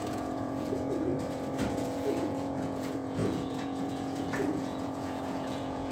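Domestic pigeons cooing in short, repeated phrases, over a steady hum with scattered sharp clicks.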